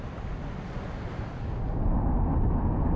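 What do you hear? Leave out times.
Ocean surf washing and breaking over a rocky shore, with wind on the microphone.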